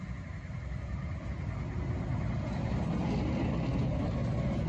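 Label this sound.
tram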